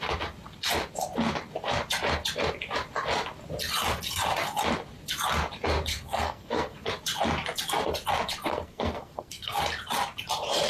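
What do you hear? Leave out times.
Close-miked wet chewing and slurping of soft jelly, a fast, uneven run of squishy smacks and clicks.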